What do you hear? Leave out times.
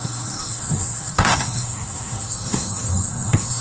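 Garden hose water running into the plastic wash tub of a portable twin-tub washing machine.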